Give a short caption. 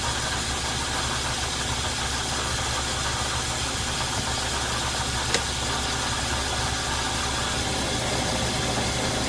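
Metal lathe running slowly in back gear at about 65 RPM while cutting a thread in steel: a steady motor and gear hum, with a few short sharp clicks.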